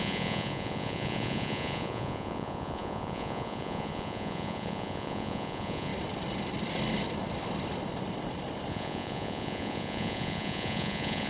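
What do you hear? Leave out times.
KTM 1290 Super Adventure's V-twin engine running while riding on a gravel road, mixed with wind rush and tyre-on-gravel noise.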